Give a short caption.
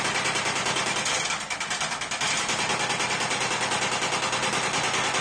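Workshop machine for finishing brass plates running, with a rapid, even, machine-gun-like rattle.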